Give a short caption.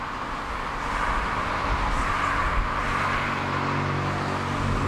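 Road traffic.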